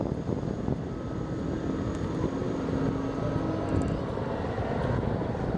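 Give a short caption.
Wind rushing over the microphone of a moving bicycle, with steady road rumble.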